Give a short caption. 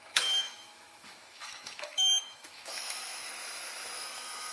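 Motorcycle being readied to start, engine not yet running: a loud clunk, a short beep.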